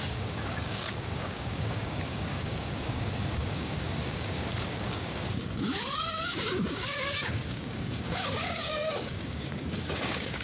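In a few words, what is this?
dog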